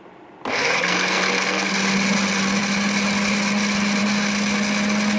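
Philips HR7762/90 food processor starting suddenly about half a second in and running at speed with an empty bowl, making a loud, horrible, steady grinding noise over a steady hum from its drive. The owner traces the noise to dirty gears and old grease in the drive.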